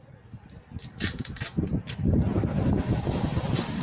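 A few sharp rustles about a second in, then a steady low rumble of wind buffeting the microphone from about halfway through.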